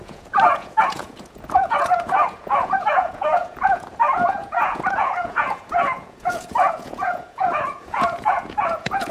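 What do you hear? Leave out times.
A pack of beagles baying on a running rabbit's track, many quick overlapping barks in full cry.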